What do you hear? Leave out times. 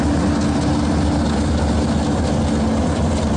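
Rice harvesting machine's engine running steadily under load.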